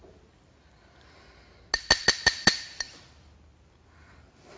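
A drinking glass tapped with a utensil about six times in quick succession, each strike ringing: the call for the room's attention before a toast and a speech.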